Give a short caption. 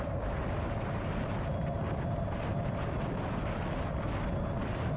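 Steady rush of wind buffeting a handlebar-mounted action camera's microphone as a road bicycle rolls at about 50 km/h, with a constant hum from the tyres on asphalt.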